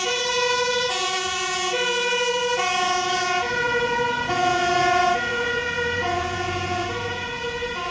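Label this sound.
siren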